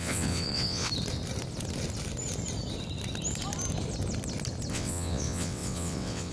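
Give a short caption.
Scattered light clicks and taps from handling grilled salmon on a wire grill over charcoal, with a metal spoon against the grate, and short high bird chirps in the background.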